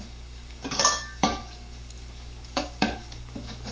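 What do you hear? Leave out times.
A large kitchen knife cuts raw pork shoulder into chunks on a plastic cutting board, giving a string of separate knocks as the blade meets the board.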